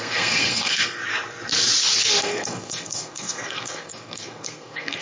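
Soft rustling of a fleece blanket as a kitten rolls and squirms on it, then a run of small, sharp clicks and scratches as it bites and claws at a finger.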